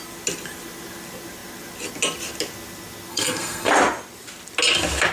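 Metal tools and parts clinking and scraping at a bench vise while a sheet-metal ramrod thimble is worked over a mandrel: a few light clicks, then two longer scrapes near the end.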